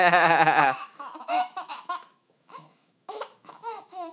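Baby laughing: one long, wavering laugh in the first second, then shorter bursts of giggles that fall in pitch.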